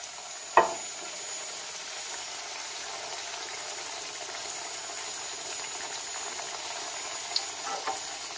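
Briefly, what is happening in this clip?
Heart-shaped pişi dough frying in hot oil in a pan, a steady sizzle.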